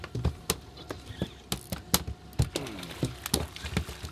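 Irregular sharp clicks and knocks from handling a spinning rod and reel while a hooked mahi is reeled in to the boat, with a brief falling pitched sound near the middle.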